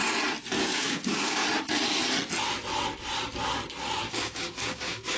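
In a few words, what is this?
sandpaper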